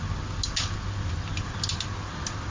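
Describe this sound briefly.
Sponge-cake batter poured from a glass bowl onto a parchment-lined baking tray, giving light irregular clicks and ticks.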